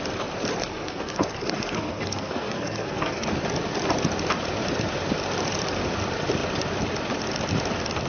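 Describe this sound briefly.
Off-road vehicle jolting slowly along a rutted dirt track, heard from inside the cab: steady running and road noise full of constant rattling.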